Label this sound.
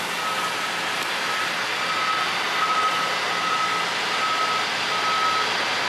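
backup alarm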